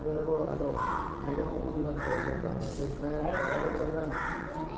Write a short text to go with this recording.
Serene atmopshere in the temple of Babulnath, disturbed only by a crow.